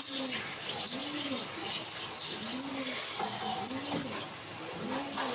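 A pigeon cooing over and over, a low rising-and-falling coo about once a second. Under it are water sounds and light clicks and clatter from potatoes being rinsed in a sink.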